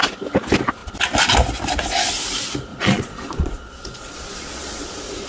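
Packaging being handled: plastic wrap crinkling and a cardboard box being shifted, a run of small crackles and knocks that dies down to quiet about three seconds in.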